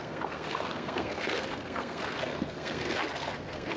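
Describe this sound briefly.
Choppy shallow saltwater sloshing and lapping around a wading angler, irregular and unbroken, with wind buffeting the microphone.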